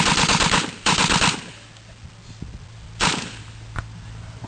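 Machine gun firing on full automatic at about ten shots a second: a burst that stops just under a second in, a short second burst right after, then a single shot about three seconds in.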